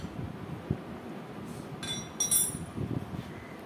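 Metal tools and parts clinking against a Tata Intra V30 gearbox casing during assembly: a few light taps, then louder, ringing metallic clinks a little past two seconds in.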